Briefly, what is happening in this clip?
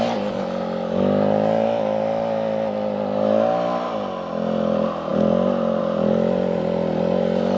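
Yamaha WR250F dirt bike's single-cylinder four-stroke engine running.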